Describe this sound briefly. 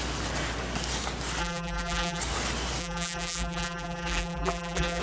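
Playing cards being gathered, shuffled and dealt back down by hand onto carpet: irregular soft clicks and rustling, with a few sharper snaps.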